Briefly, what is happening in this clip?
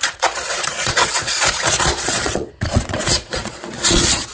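Packaging being handled: a wrapped speaker pulled out of a cardboard box with foam inserts, its plastic bag crinkling and rustling against the cardboard.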